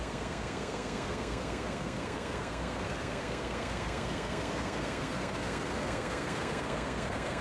Yilan County, Taiwan - Sound of the waves
Sound of the waves
Zoom H6 MS+ Rode NT4